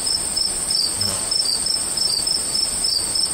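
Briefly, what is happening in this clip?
A faint night-time insect chorus.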